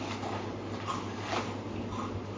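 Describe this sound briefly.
A few faint, scattered crunches and crinkles as a Doritos tortilla chip is handled and eaten, over a steady low hum.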